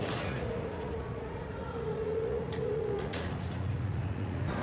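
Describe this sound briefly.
Street traffic noise with vehicles running and a steady low hum.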